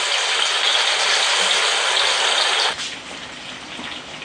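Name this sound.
frying food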